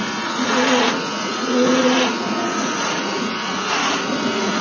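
Philips electric beard trimmer buzzing steadily as it is run through a thick, long-grown beard.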